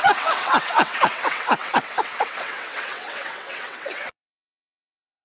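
Audience laughing and clapping after a joke's punchline, a dense crowd noise with repeated bursts of laughter. It cuts off abruptly about four seconds in.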